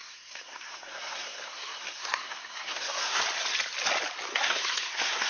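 Water splashing and sloshing, a busy run of small splashes that grows steadily louder.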